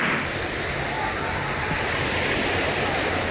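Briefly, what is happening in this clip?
Small waves washing up a sandy beach, a steady hiss of surf, with wind on the microphone.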